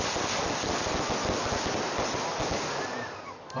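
Firework going off with a dense, continuous crackle of sparks that dies away after about three and a half seconds.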